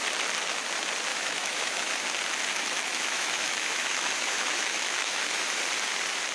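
Muddy floodwater rushing down a rain-swollen drainage canal running high with storm runoff, a steady rushing hiss.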